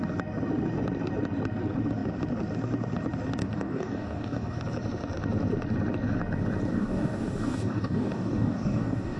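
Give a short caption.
Steady, dense underwater crackling and rumbling, heard through a diver's camera in the water.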